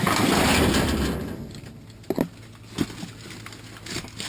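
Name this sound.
plastic bag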